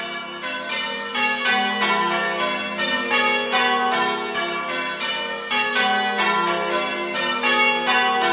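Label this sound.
church bells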